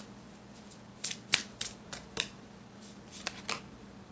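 Tarot cards being handled on a table: a scattered series of short, crisp clicks and flicks, about eight in all, over a faint steady low hum.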